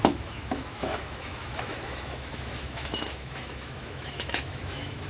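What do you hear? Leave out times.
Socket ratchet wrench clicking as it is swung back and forth on a bolt at the rear of a Yamaha Aerox scooter.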